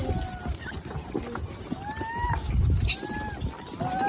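Macaque monkeys giving a few short, high-pitched squealing calls as they crowd and scramble over food. About three seconds in there is a louder low rumble and a sharp click.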